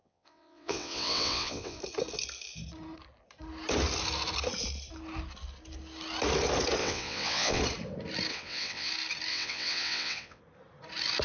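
Electric motor and gearbox of a Rhybor RC monster truck whining in four bursts of a few seconds each as it is throttled on and off. Three sharp knocks stand out as it bumps into a plastic baby walker.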